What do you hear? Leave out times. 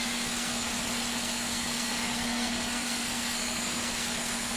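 Vertical band sawmill running steadily with a constant hum while its blade saws a large jackfruit-wood beam.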